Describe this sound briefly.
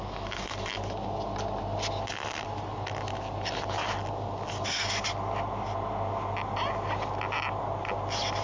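Grocery-store background: a steady low electrical hum with irregular short rustles, clicks and knocks from handling and movement in the aisle.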